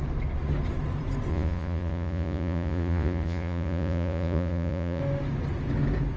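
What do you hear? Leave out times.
Doosan DL250 wheel loader's diesel engine running steadily under load while plowing snow, heard from inside the cab.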